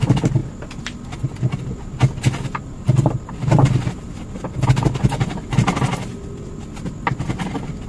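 Wood chisel paring out a notch in a jati belanda (pallet pine) beam by hand: irregular short scraping and shaving strokes with small knocks, and one sharper knock right at the start.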